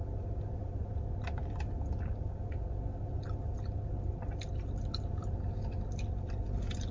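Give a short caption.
Close-miked chewing of chewy tapioca boba pearls from bubble tea: many small, scattered, wet mouth clicks over a steady low hum.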